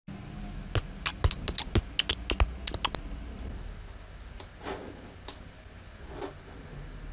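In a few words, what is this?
mouse clicks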